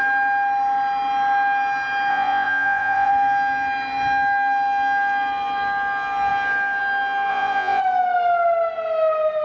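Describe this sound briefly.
Federal Signal 2001-130 rotating electromechanical outdoor warning siren sounding a steady single-tone alert.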